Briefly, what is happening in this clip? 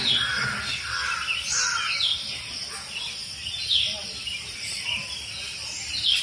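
Birds chirping: short, falling calls repeated again and again, over faint background noise.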